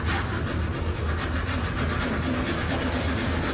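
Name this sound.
pencil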